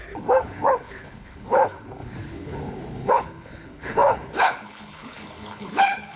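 A dog barking: about six short, sharp barks in uneven bursts over several seconds.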